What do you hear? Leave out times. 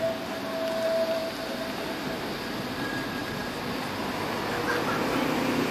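Bombardier Incentro tram approaching.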